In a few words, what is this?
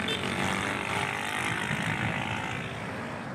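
vehicle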